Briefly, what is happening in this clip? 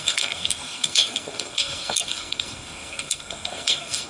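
Light, irregular metallic clicks and clinks as rice-coated balls are set one by one onto a perforated stainless-steel steaming plate.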